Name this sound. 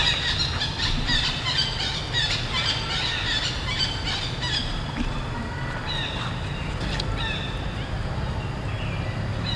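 animal calls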